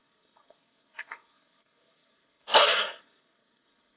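A single cough, a sudden noisy burst about half a second long, about three-quarters of the way in, with two faint short sounds a second or so before it.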